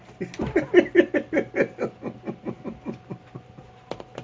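A person laughing in a quick run of short bursts that fade away over about three seconds, then two sharp taps on the window glass.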